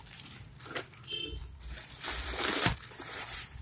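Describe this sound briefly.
Plastic courier mailer bag being torn open and crinkled by hand.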